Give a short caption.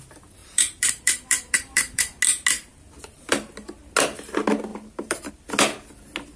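Toy cut-fruit pieces and a wooden toy knife being handled: hard wooden and plastic pieces clicking, tapping and knocking together in irregular clusters of sharp taps, with a few louder knocks.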